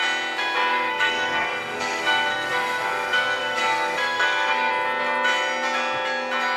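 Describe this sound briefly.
Church tower bells pealing: the retuned 1875 Meneely & Kimberly bell with four smaller Whitechapel bells, struck in quick succession so that their long-ringing tones overlap.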